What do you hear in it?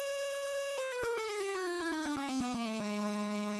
Sound effects > Other
gameOver HighPitch
High Pitch Game Over sound
computer, C64, game